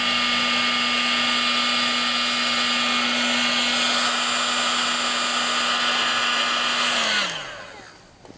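Heat gun running, its fan blowing with a steady hiss and hum; about six and a half seconds in it is switched off and the motor winds down, the hum falling in pitch as it fades.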